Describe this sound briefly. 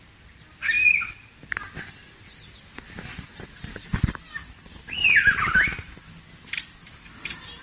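Background chatter of people and children, with a few louder short cries standing out over it.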